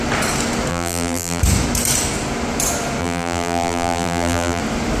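Knocks and clinks of a climber moving up an indoor climbing wall: a heavy thump about one and a half seconds in, then several sharp clicks over the next second, over a steady low hum.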